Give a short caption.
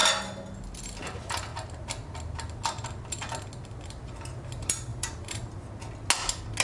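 Irregular metallic clinks and clicks of wrenches and exhaust hardware as the nuts holding the exhaust pipes to the engine's cylinders are tightened, some strikes coming in quick clusters.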